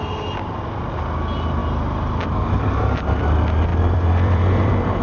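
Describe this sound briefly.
Hero Hunk motorcycle's 150 cc single-cylinder engine running under way with road and wind noise.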